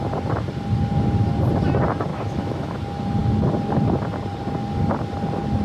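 Steady low drone of a car ferry's engines heard on deck, with a constant high-pitched tone over it and wind on the microphone.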